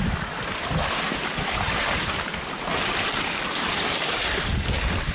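Water sloshing and splashing as people wade through it dragging a fishing net, with wind buffeting the microphone in irregular low thumps.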